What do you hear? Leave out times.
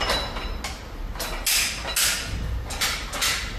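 Dumbbells being set down and picked up, clanking against each other and the floor: a series of about seven sharp knocks, several with a short metallic ring, as lighter dumbbells are swapped for heavier ones.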